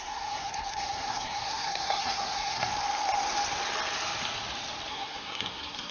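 Live steam model locomotive (a modified Accucraft IDA 2-4-0) running, with a steady hiss and a constant high tone; the hiss swells for a couple of seconds mid-way, then eases.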